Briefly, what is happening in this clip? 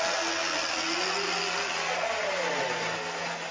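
A tractor's diesel engine runs hard under heavy load as it drags a harrow through dirt. Voices call out over it with pitch that rises and falls.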